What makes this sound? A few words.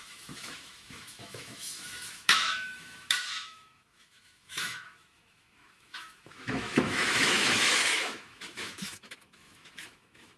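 welder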